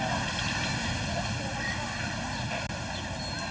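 Outdoor ambience from a beach news report: a steady rushing din with faint distant voices in it, cutting in abruptly at the start.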